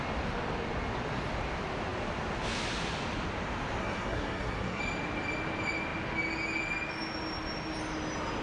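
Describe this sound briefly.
Steady city traffic roar with a low rumble, and a faint engine hum that wavers in pitch.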